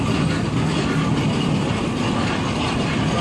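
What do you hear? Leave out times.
Steam traction engine rolling past close by: a steady, loud rumble from its engine and its solid-rubber-tyred wheels on the road.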